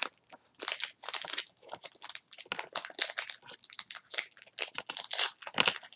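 Foil Pokémon TCG booster pack wrapper crinkling and rustling as it is handled and opened by hand, in many short irregular rustles, with one sharp crackle just after the start.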